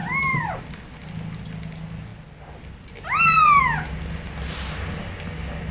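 Newborn kitten meowing twice, each a short call that rises and then falls in pitch. The second call, about three seconds in, is louder.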